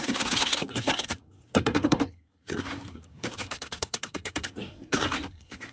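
Rapid clicking and scraping of hands working wet cement mortar around PVC drain pipes, in bursts with a short pause about two and a half seconds in.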